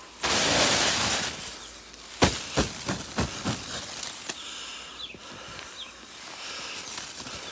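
Snow being knocked off a polytunnel's plastic cover: a second-long rush of sliding snow, then a quick run of about six sharp knocks as the cover is struck.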